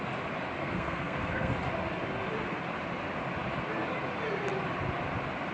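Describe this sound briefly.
Steady background noise with faint, distant voices.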